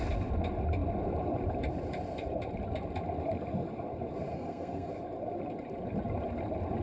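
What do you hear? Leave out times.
Underwater sound of a scuba diver's exhaled air bubbling out while his regulator is out of his mouth, over a steady low drone of the pool water, with many small clicks.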